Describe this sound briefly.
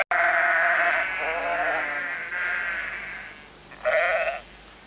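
Sheep bleating: about seven quavering bleats one after another, at a higher and a lower pitch from more than one animal.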